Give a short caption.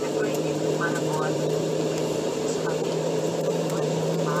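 Cabin noise inside an Embraer ERJ 195 on the ground: the twin turbofan engines' steady hum with a low whine that creeps slightly upward in pitch.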